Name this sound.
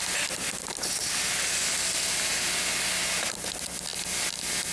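clothing rustle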